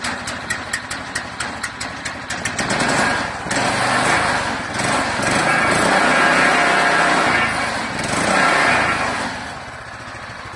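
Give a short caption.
Subaru 9 hp single-cylinder engine pull-started cold on choke.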